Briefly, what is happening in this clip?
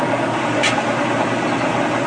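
Top-loading washing machine running with a water load, a steady motor hum and churn from the tub.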